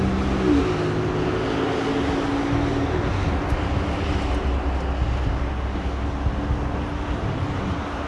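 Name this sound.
car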